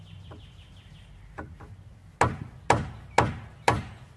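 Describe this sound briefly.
Hammer blows on the wooden top beam of a pallet-wood frame.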